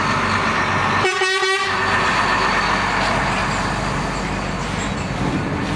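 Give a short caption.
Lorry driving slowly past close by, its diesel engine running steadily.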